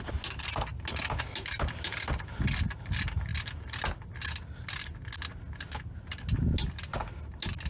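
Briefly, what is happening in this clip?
Socket ratchet clicking in quick irregular runs as the 15 mm oil pan drain plug is screwed back in and snugged up, with a few dull knocks of the tool against the pan.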